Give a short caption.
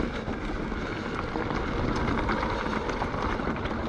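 Mountain bike riding down a loose-stone gravel singletrack: tyres crunching over the stones and the bike knocking and rattling over bumps, with wind noise on the handlebar-mounted microphone.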